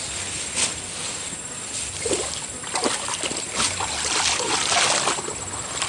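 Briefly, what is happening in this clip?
Water splashing and sloshing as bunches of freshly uprooted water spinach (kangkung) are swished and shaken in shallow creek water to wash the mud off the roots.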